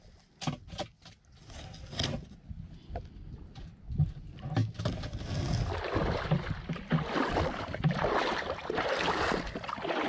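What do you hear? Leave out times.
Shallow water sloshing and splashing in irregular bursts as a long-handled scoop net and a stick are swept and lifted through it, with scattered sharp knocks.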